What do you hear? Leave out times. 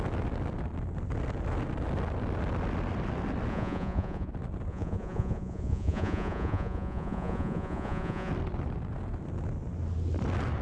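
Light high-wing airplane's propeller engine running at high power, heard under heavy wind buffeting on an exterior microphone mounted on the plane's tail.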